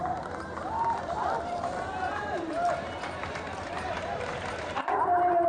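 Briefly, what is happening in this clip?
Stadium background of many voices talking and calling out together.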